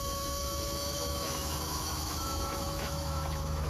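Mercedes EQA electric SUV moving off slowly on its punctured ContiSeal tyre: a steady electric hum over a low rumble of tyres and wind that grows a little toward the end.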